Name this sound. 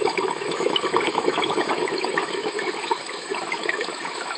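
scuba bubbles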